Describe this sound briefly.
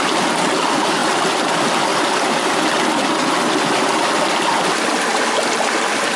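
Shallow rocky brook running steadily over stones.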